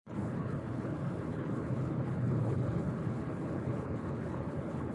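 Steady road and engine noise heard inside a moving car's cabin: a low, even rumble from the tyres and drivetrain.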